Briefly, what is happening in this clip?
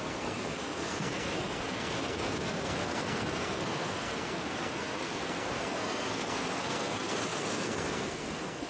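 Small waves breaking and washing up a sandy shore in shallow sea: a steady rush of surf that swells louder now and then as each wave breaks.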